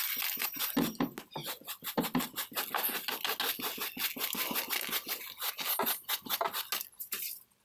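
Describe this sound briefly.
Stiff-bristled hand brush scrubbing a car's floor carpet in quick back-and-forth strokes, loosening dust and grit.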